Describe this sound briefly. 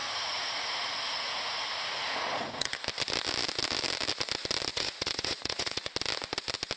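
Black Cat Fountastic fountain firework burning with a steady hissing spray of sparks.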